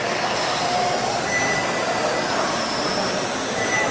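1/12-scale electric RC pan cars with 17.5-turn brushless motors running laps on a carpet track: a steady whine of motors and gears over tyre noise, with faint high tones drifting up and down as the cars speed up and slow.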